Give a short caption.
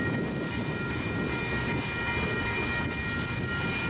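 Long freight train of covered hopper cars rolling past: a steady rumble and clatter of wheels on rail, with a thin, steady high-pitched ringing tone held over it throughout.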